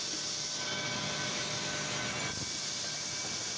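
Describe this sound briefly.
Eye drop filling and capping machine running steadily.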